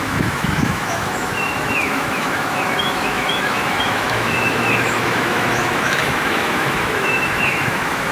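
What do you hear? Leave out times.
Outdoor ambience.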